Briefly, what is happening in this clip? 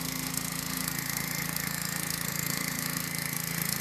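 Gas-engine pressure washer running steadily under load, with the hiss of high-pressure water from a rotary surface cleaner spinning over concrete.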